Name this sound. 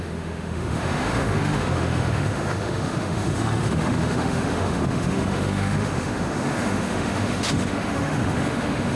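jeep engine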